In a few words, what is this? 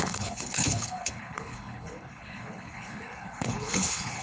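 phone handling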